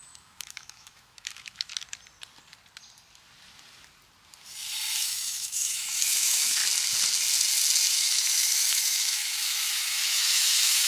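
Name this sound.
frying bacon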